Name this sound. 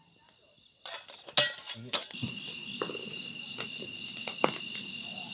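insects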